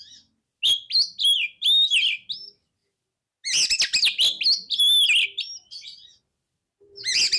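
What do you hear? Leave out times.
Oriental magpie-robin (kacer) singing loud phrases of quick, swooping whistled notes.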